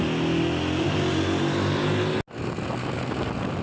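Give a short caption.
Motorcycle engine running under way, its pitch climbing slowly as the bike accelerates.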